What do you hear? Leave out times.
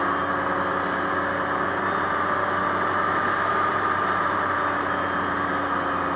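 Aerocruiser SA-1100 hovercraft's engine and ducted fan running steadily at cruise, with a heavy rush of air and water.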